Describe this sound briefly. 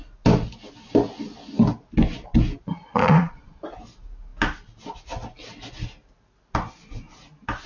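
Clear acrylic stamping block being cleaned on a black cloth and handled on the crafting table: a run of irregular knocks and taps mixed with short rubbing sounds.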